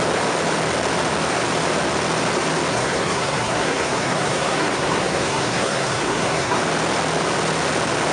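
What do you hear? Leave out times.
The four Rolls-Royce Merlin V12 engines of an Avro Lancaster bomber running steadily on the ground, propellers turning, with no change in pitch or level.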